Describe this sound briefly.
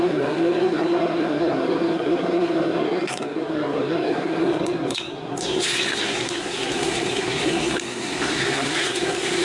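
Food sizzling in a non-stick aluminium frying pan.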